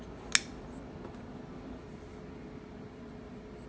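A single sharp metallic click about half a second in: the Chris Reeve Sebenza 21 folding knife's blade swinging open and its titanium frame lock snapping into place. Otherwise faint room tone with a low steady hum.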